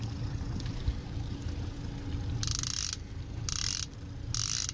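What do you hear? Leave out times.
Honda 90 four-stroke outboard motor running steadily at slow trolling speed.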